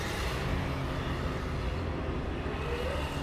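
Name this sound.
road traffic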